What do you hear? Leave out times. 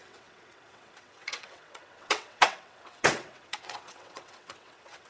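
Plastic bottom cover of an Acer Aspire E15 laptop clicking and snapping as its latches are unclipped along the edge: a string of sharp, irregular clicks.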